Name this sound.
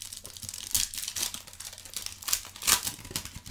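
card pack wrapper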